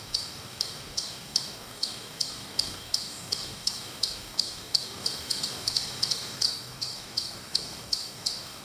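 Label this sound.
ticking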